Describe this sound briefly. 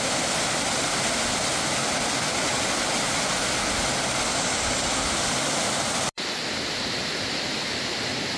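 Waterfall pouring with a dense, steady rush of water.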